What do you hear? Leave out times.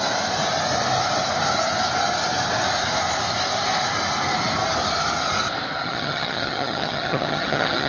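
Steam locomotive on the move: a continuous running noise from the engine and its wheels on the rails.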